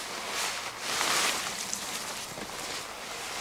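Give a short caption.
Silver-coated tarp rustling and crinkling as it is folded over and rolled up by hand.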